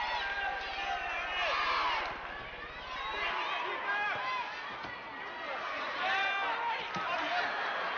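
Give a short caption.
Continuous speech.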